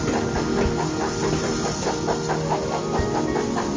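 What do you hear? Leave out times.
Steam train running, heard from a carriage window: a steady hiss of steam over a quick, rhythmic clatter of the train on the track.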